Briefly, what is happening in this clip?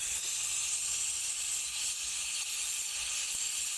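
Compressed nitrogen hissing steadily as it is blown through a refrigerator's clogged refrigerant lines to flush them out.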